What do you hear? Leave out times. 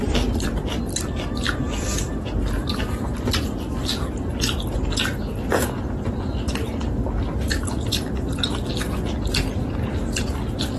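Close-up chewing of a mouthful of rice, dal and fish eaten by hand: wet mouth smacks and many short clicks throughout.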